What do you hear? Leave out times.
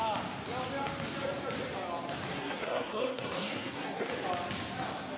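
Basketball game play on a hardwood gym floor: the ball bouncing, shoes squeaking and players' voices echoing in a large hall.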